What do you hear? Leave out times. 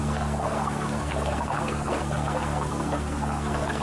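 Shallow forest spring stream trickling and gurgling steadily over a bog floor, with a steady low hum underneath.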